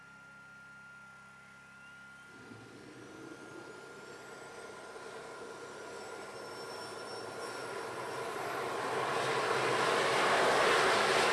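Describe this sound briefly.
MiG-23 fighter's jet engine starting up.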